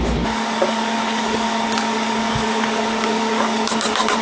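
A light mallet tapping a side bracket extrusion onto the edge of a golf cart windshield: quick, even taps, about seven a second, starting near the end. A steady hum runs underneath.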